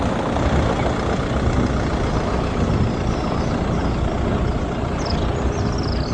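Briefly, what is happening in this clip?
Land Rover Discovery Sport creeping down a sandy slope under hill descent control, its engine and tyres a steady low noise.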